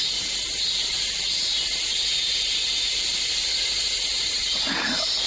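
Cicadas chirring in a steady, shrill drone that swells and fades about once a second. About four and a half seconds in, a short breathy sound, then a light click just before the end.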